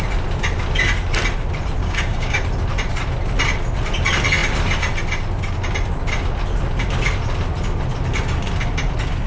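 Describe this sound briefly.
Bus driving along a road: a steady low engine and road rumble with frequent irregular rattling and clicking of loose fittings.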